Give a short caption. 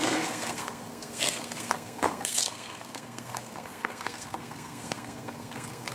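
A spoon stirring and scraping thick flour batter in a stainless steel bowl, with irregular clinks and scrapes of the spoon against the metal. A faint steady hum runs underneath.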